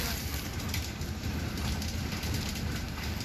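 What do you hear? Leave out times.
Inside a SOR NB 18 articulated city bus under way: a steady low engine and road rumble, with a few light rattles.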